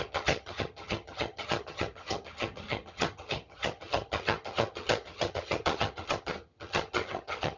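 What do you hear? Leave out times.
A deck of oracle cards being shuffled overhand by hand: a quick run of light card-on-card clicks and slaps.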